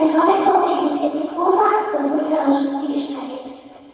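A woman speaking, one voice in a pitch range typical of a woman or child; it trails off near the end.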